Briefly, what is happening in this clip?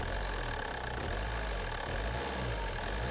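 Alfa Romeo 147 1.9 JTDm 8-valve 120 hp turbodiesel running with a downpipe, an open exhaust with no silencer and a cotton panel air filter.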